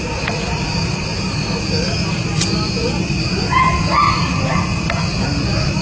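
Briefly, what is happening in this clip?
Steady high-pitched chirring of insects such as crickets, with a few faint sharp clicks scattered through.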